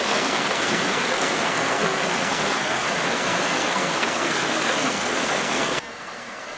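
Forest creek running over rocks, a steady rush of water. About six seconds in it cuts abruptly to a quieter, duller rush.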